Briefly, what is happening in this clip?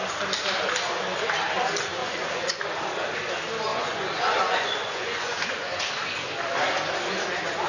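Table tennis balls clicking on tables and bats in rallies at several tables, the ticks coming irregularly and overlapping, over a hubbub of voices in a large hall.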